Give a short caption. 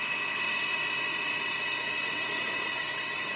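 Steady high-pitched whine of a helicopter's turbine engine, several tones at once that hold unchanged throughout.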